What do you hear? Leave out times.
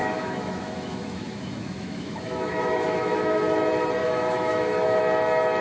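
Goods train locomotive horn sounding an old-style chord.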